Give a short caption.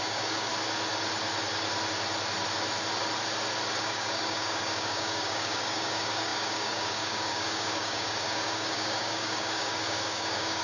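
Film projector running: a steady mechanical whirr with a constant hum, unchanged through the picture cut.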